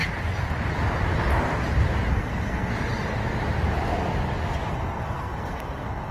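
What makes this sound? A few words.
wind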